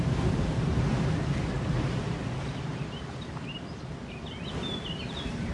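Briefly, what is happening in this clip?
Steady outdoor rushing hiss.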